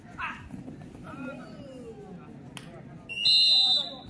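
Referee's whistle: one short, loud, steady blast near the end.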